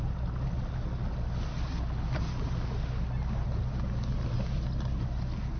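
Bass boat's outboard motor running steadily with an even low hum.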